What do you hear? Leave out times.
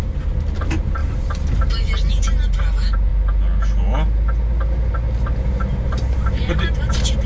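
Scania S500 truck driving.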